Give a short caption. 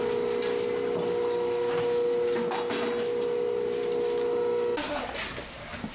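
Scattered knocks and clatter from work at a brick bread oven.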